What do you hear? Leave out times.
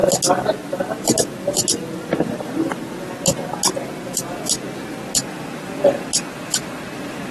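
Computer mouse clicking.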